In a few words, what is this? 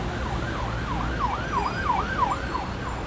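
siren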